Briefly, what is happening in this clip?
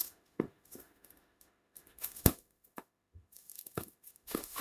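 Plastic packaging bags crinkling and cardboard rustling as accessories are handled inside a laptop box.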